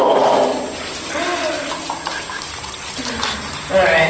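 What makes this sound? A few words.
human voice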